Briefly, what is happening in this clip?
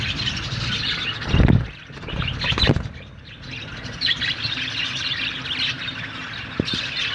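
A colony of budgerigars chirping and chattering.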